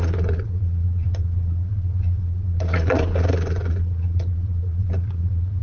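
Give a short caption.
A Java sparrow splashing in a covered plastic bird bath: about ten short bouts of wing-fluttering in the water.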